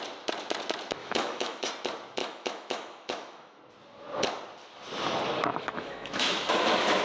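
Airsoft guns firing: a rapid string of sharp cracks, about five a second for three seconds or so, then a single loud shot and two more close together a little later.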